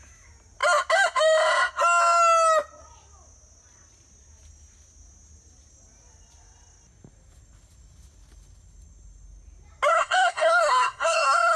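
Rooster crowing twice, about eight seconds apart. Each crow lasts about two seconds: a few short notes, then a long final note.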